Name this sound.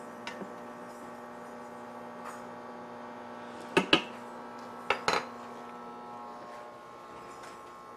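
utensils on pot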